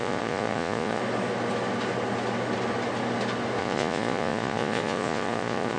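Steady low machine hum and hiss, with a few faint small clicks of the bronze screw and brass cap being handled about halfway through.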